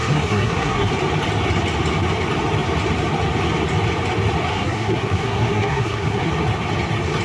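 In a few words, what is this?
combine harvester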